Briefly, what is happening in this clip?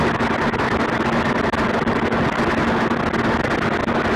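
Slurry tower mixer running steadily, stirring a slurry lagoon: a loud, unbroken mechanical drone with a constant hum through it.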